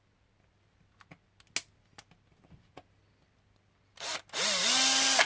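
Power screwdriver backing the stock screw out of a plastic RC battery tray: a short whir at about four seconds, then a longer run that rises in pitch and holds steady. A few light plastic clicks of the tray being handled come before it.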